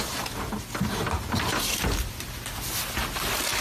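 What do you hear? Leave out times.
Scattered light clicks and knocks, a few at a time, over a faint low steady hum.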